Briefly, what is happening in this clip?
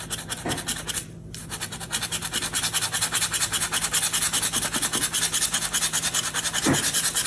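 A coin scraping the coating off a scratch-off lottery ticket in quick, rapid back-and-forth strokes.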